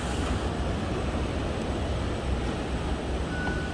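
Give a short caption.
Steady low mechanical rumble of running escalator and cable car station machinery, with a few faint clicks.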